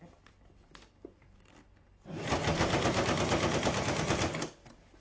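Sewing machine stitching the folded hem of trousers in one fast run of rapid, even needle strokes, starting about two seconds in and stopping abruptly about two seconds later. Faint clicks of the fabric being handled come before it.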